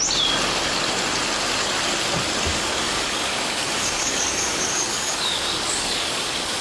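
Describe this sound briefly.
A car passing.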